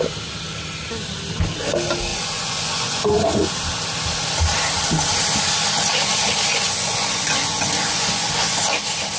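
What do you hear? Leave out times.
Potatoes and peas sizzling in oil in a metal pan while a slotted metal spatula stirs them, scraping and clicking against the pan many times over a steady hiss.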